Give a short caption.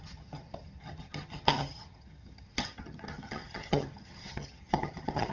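Cardboard rubbing and scraping as the white outer sleeve of a Samsung Galaxy M51 phone box is worked and slid off.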